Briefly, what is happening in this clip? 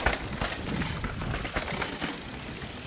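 Mountain bike riding downhill over rough ground: a steady rumble of tyres on the trail with frequent sharp rattles and knocks from the bike.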